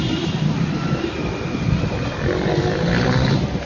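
Steady street traffic noise: a continuous low rumble of engines from cars, auto-rickshaws and motorcycles moving along a busy road.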